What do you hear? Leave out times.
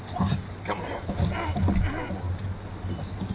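A man's voice muttering "come on" while playing a fish, over a steady low rumble and scattered knocks of movement on a boat deck, with a short break where the sound cuts out.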